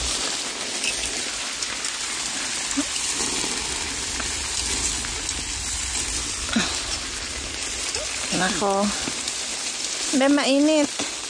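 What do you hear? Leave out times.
Steady patter of light rain falling around a campsite, with scattered small drip ticks.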